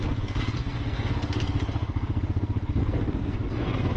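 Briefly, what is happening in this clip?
Royal Enfield Himalayan's single-cylinder engine running steadily at low revs with an even pulsing beat as the motorcycle rides over a rocky dirt track. Occasional clicks and clatter of stones under the tyres.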